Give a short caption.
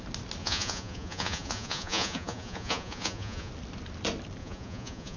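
Alder-wood smoking fire crackling: irregular sharp pops over a low steady hiss.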